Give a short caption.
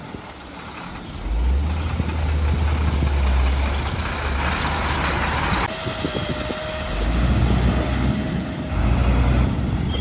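Heavy diesel engines of Shacman dump trucks running and pulling under load, the engine sound swelling and easing several times as the trucks move.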